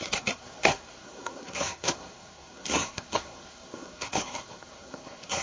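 Curved-sole spokeshave shaving the curved scarf of a damp, nearly quarter-sawn timber beam. It takes a series of short scraping cuts, about one a second, set light and working against the grain.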